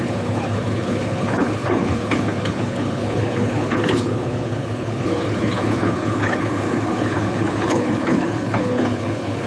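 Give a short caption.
Hitachi ZX-210 long-arm excavator's diesel engine running steadily under hydraulic work.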